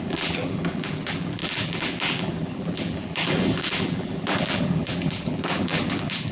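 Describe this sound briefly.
Wood fire crackling steadily: dense, irregular sharp pops and snaps from burning twigs and branches, over a soft low hiss of the flames.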